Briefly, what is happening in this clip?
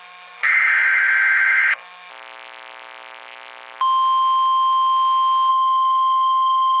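NOAA Weather Radio alert signal.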